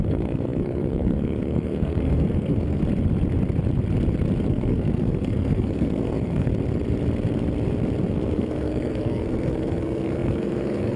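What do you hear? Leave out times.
P-51D Mustang's Packard V-1650 Merlin V12 engine running with the propeller turning, heard from under the fuselage. The engine holds a steady note.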